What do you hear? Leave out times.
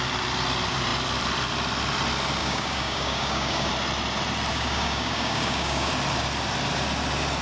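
Diesel engines of two tractors, a Massey Ferguson and a Belarus MTZ, running hard under heavy load as they haul a sand-laden trolley through soft ground.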